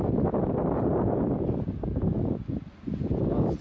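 Veer Cruiser stroller wagon's wheels rolling over concrete: a steady low rumble that drops away briefly near the end.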